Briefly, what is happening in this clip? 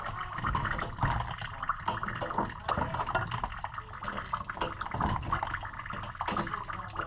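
Water trickling and dripping from a gas boiler's drain valve into a small tub: leftover water draining out of the heat exchanger. Scattered knocks and clicks come from hands and tools on the pipework.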